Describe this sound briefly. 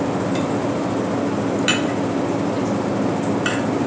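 Knife and fork clinking and scraping on a plate while a steak is cut.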